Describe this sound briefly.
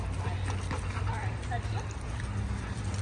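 Dogs making short, scattered whines over a steady low hum.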